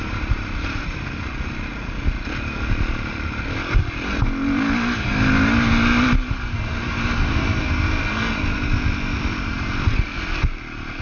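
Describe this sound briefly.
2015 Sherco 450 SEF-R four-stroke single-cylinder enduro bike running along a bumpy grass trail.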